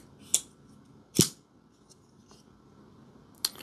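Three sharp metallic clicks from a CJRB Scoria folding pocket knife being worked in the hands, the blade and its lock snapping; the loudest comes about one and a half seconds in, and the last, near the end, rings briefly.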